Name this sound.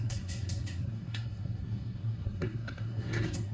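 kitchen utensils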